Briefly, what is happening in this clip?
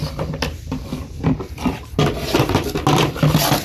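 Plastic bucket being pushed, tipped and bitten by a Labrador puppy on stone pavers.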